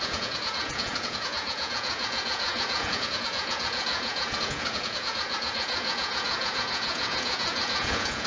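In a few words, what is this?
car engine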